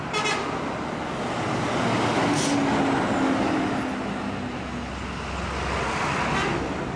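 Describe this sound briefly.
Intercity bus and heavy traffic passing close by.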